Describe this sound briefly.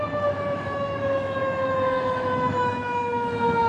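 Fire engine siren wailing.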